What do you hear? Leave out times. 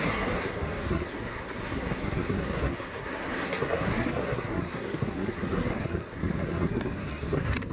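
Horn of a passing Indian Railways electric locomotive hauling the Garib Rath express through a station at speed: three chord blasts.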